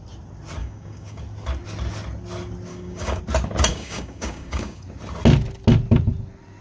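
A Belgian Sheepdog rooting through crumpled paper balls in a metal muffin tin for treats: a run of light knocks and clatters of the tin and paper, growing busier, with three loud knocks close together about five and a half seconds in.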